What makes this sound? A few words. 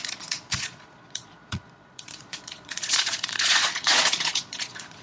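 pack wrapper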